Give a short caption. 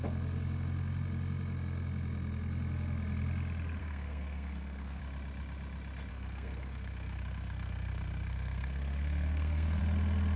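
Doosan wheeled excavator's diesel engine running steadily.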